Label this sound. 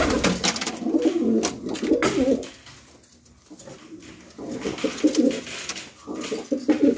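pigeon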